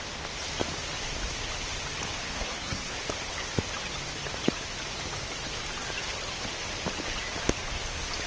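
Steady rain falling during a hurricane, with a few sharper taps of drops landing close by.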